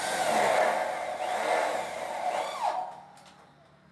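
A loud burst of power-tool noise that starts abruptly, runs for about three seconds and cuts off suddenly.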